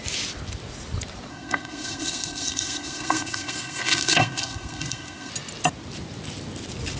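Chef's knife slicing an ash-roasted celeriac with a charred skin on a wooden cutting board: soft scraping, with scattered knocks of the blade on the board, the sharpest about four seconds in and another about six seconds in.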